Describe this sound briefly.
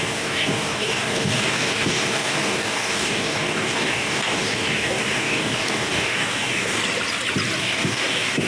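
Puri dough being rolled out with a rolling pin on a wooden board: a faint, steady rolling hiss with scattered light taps as the pin and the dough are shifted on the board.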